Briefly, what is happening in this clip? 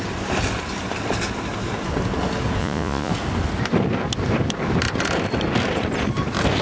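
Strong wind buffeting the microphone on the deck of a boat in choppy water, with waves washing alongside.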